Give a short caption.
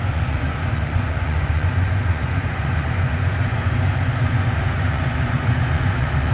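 Diesel-electric locomotives hauling a heavy bauxite ore train, approaching with a steady low engine drone that grows slightly louder.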